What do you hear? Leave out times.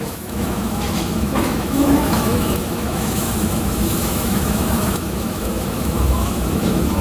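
Busy restaurant din: a steady low rumble with hiss and faint background voices of other diners.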